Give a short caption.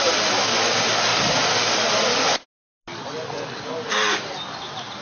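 A steady rush like falling water, with faint voices underneath.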